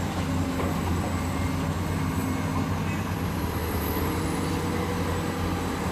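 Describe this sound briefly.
Heavy diesel excavator engine running steadily under working load.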